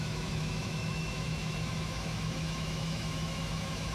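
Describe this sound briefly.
Airbus A320's twin jet engines idling with a steady whine and low hum.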